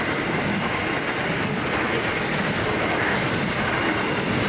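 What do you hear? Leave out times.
Freight train's container wagons rolling steadily past.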